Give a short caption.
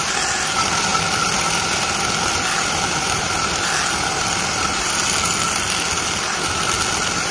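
Die grinder running with a single-cut carbide burr, cutting and shaping the aluminium intake port bowls of a Toyota 2JZ-VVTi cylinder head. A steady high-pitched whine with a grinding hiss, unbroken throughout.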